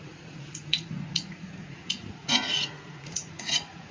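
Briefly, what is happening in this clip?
Metal spatula scraping and knocking against an aluminium kadai of hot oil, with clinks from a small steel bowl, in irregular scattered strikes.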